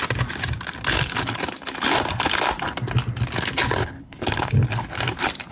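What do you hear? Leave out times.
Foil wrapper of a 1991 Upper Deck football card pack crinkling and tearing as it is opened by hand.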